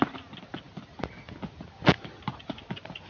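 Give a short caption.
Hooves of a ridden horse walking on a dry dirt track: irregular clip-clop knocks.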